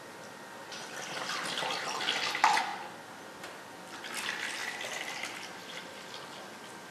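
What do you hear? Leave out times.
Coffee dye poured through a plastic funnel into a glass mason jar, in two pours.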